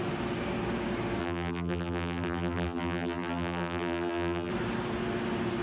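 Hankyu 9300 series electric train standing at the platform, giving off a steady hum with a constant low tone.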